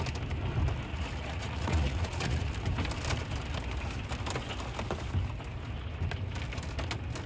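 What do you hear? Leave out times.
Steady rain falling on a campground, with a constant low rumble underneath and occasional sharp taps of drops landing close by.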